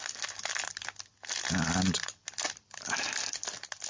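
Clear cellophane wrapping on a stack of trading cards being picked at and torn open by hand, crinkling and crackling in irregular bursts with short pauses. A brief voiced sound comes about two seconds in.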